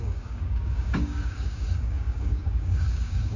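JR 205 series electric commuter train running with a steady low rumble, with one sharp clack about half a second in.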